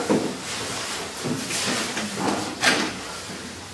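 A sudden loud knock or bang right at the start, followed by a few fainter knocks and handling sounds over room noise.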